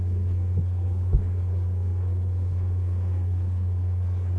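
A steady, fairly loud low hum running under the recording, with a soft low thump just over a second in.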